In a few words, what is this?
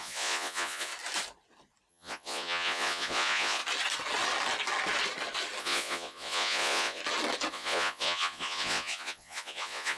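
balloons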